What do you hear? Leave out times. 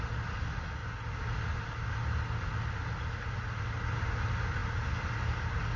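John Deere 9870 combine running steadily while harvesting soybeans, a continuous engine and machinery drone with a strong low hum that slowly grows louder as the combine comes closer.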